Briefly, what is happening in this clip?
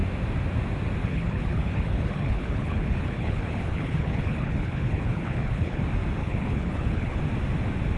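Floodwater rushing over rock cascades in a river in flood: a steady roar of white water.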